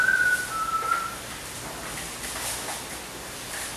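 A brief high whistle: two held notes, the second slightly lower, lasting just over a second, then faint room hiss.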